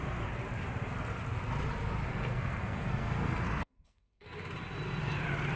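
Steady background noise of a crowded market street, with vehicle sound mixed in; it cuts out completely for about half a second around four seconds in and then returns, growing louder.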